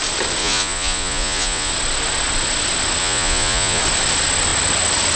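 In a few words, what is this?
rustling foliage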